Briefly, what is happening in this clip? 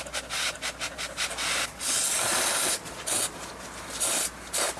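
Rubbing and rustling handling noises.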